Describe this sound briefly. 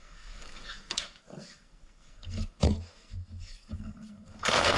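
Someone climbing down through a floor hatch into a debris-strewn cellar.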